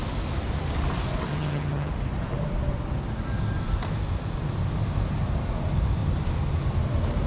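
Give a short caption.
Street ambience of a quiet city side street: a steady low rumble of distant traffic.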